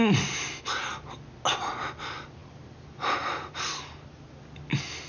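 A man's laboured, gasping breaths, several strained breaths about a second apart, opening with a short groan that falls in pitch.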